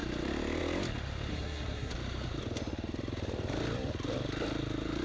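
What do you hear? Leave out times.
Husqvarna enduro dirt bike engine running under load, its revs rising and falling continuously as the rider throttles along tight, rooty single track.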